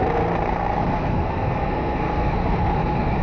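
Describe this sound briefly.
Go-kart engine running hard through a lap.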